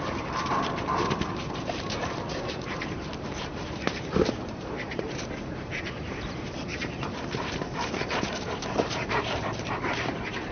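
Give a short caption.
Central Asian shepherd dog panting with its tongue out after play, with a couple of brief knocks.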